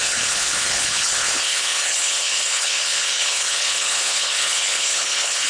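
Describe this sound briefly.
A few faint clicks.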